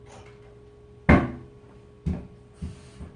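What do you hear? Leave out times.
A few hard knocks and clunks, like objects being handled and set down on a tabletop.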